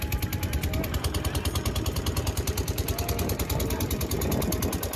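A motorboat's engine running with a rapid, steady thumping, about a dozen beats a second.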